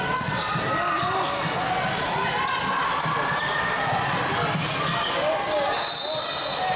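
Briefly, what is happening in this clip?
A basketball being dribbled on a hardwood gym floor during a game, under a steady background of voices from players and spectators echoing in the hall.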